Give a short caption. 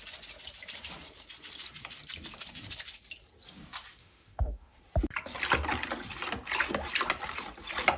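Salt water in a plastic tub being stirred with a metal rod: water sloshing and swirling, with many small clicks and scrapes where the rod rubs against the tub.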